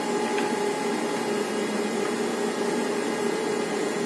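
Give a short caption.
Fujifilm DRYPIX Smart dry laser film printer running with a steady hum over a whirr as it delivers a printed calibration film.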